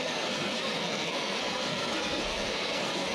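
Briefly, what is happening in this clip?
River current rushing and rippling steadily.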